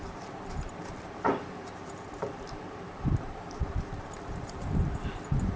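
A deck of tarot cards being shuffled by hand: soft rustles and taps of the cards, with one sharp click a little under one and a half seconds in and a denser run of taps near the end.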